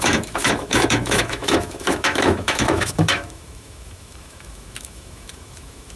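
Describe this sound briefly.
Screws and a screwdriver clicking and rattling against the RV furnace's access cover as it is screwed back on.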